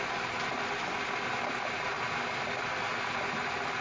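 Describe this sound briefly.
Russell Hobbs electric kettle heating water.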